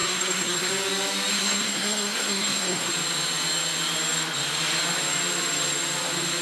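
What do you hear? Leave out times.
AeroQuad quadcopter's four electric motors and propellers running in a steady, loud whine under load, straining to lift the weight of a seated person.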